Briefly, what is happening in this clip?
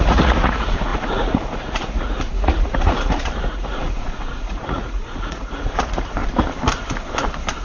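Mountain bike rattling down a rough dirt trail: tyres rolling over roots and stones, with frequent irregular knocks from the bike over the bumps.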